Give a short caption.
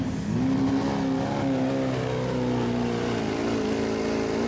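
Diesel pickup truck with a 2.6-inch turbocharger pulling at full throttle.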